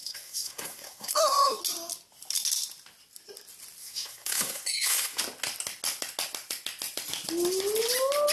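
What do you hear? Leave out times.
Pomsky puppies scampering and playing on a hardwood floor: many quick clicks and knocks of claws and toys.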